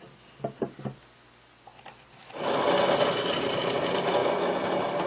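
Drill press boring a hole into a wooden board: the motor running and the bit cutting wood for about three seconds from midway, then cutting off suddenly. A few short knocks come about half a second in.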